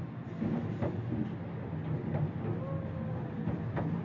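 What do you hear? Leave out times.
Cable-hauled inclined railway carriage running down a very steep track.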